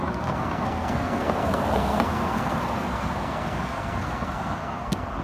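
Road noise of a car going by on the street, a steady tyre-and-engine rush that swells about one and a half seconds in and slowly fades, with wind buffeting the microphone.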